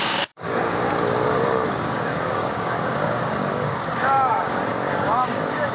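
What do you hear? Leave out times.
Many spectators talking and calling out over steady engine noise from off-road rally jeeps.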